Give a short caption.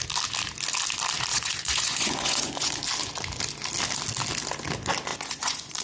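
Plastic packaging of a Topps Series 1 baseball card box being handled and torn open by hand: a dense, irregular crinkling and crackling of wrapper.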